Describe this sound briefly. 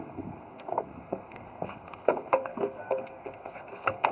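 Handling noises on a fishing boat's deck as a landed catfish is unhooked.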